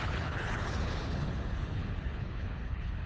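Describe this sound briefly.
Steady, engine-like rushing noise with a deep rumble and a faint high whine, slowly fading.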